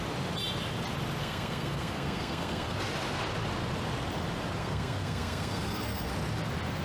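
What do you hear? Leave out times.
Street traffic: a steady din of vehicles.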